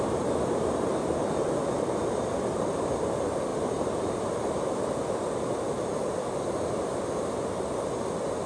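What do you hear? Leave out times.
Electric ducted fan model jet with an afterburner running on a test stand.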